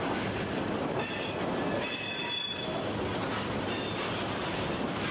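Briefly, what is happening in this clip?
Wheeling & Lake Erie freight train rolling by with a steady rumble.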